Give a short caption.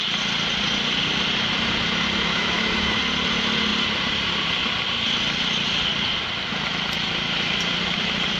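Small kart engine running at speed, heard from a camera mounted on the kart itself.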